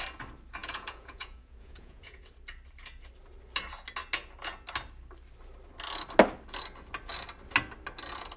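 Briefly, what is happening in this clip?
Hand socket ratchet clicking in long runs of quick, even clicks as the caliper mounting bolts are tightened down.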